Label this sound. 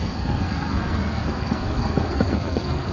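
diesel locomotive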